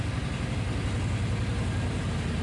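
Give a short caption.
2006 Suzuki Boulevard C50's 805 cc V-twin engine idling steadily, a low even pulsing beat that holds without revving.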